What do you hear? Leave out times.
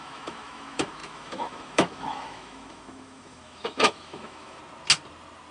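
Circuit-breaker and RCD toggle switches in a consumer unit being flicked by hand.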